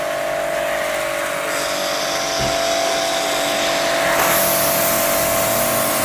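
Portable electric pressure washer's motor-pump running with a steady hum while its foam cannon sprays with a hissing rush that grows louder about one and a half seconds in and again about four and a half seconds in. The hum and spray cut off near the end as the gun is released.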